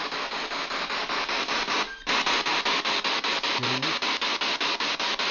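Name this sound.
spirit box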